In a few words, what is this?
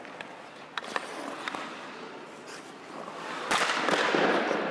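hockey shot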